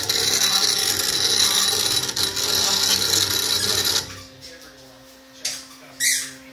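Steady mechanical running noise from the CNC mill setup, a loud hiss over a low rumble, that cuts off abruptly about four and a half seconds in. A quiet low steady hum is left, with two brief sounds just after.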